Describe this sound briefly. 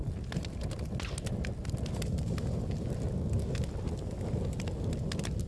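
Wood and paper fire burning in a brazier: a steady low rumble of flames with scattered crackles and pops.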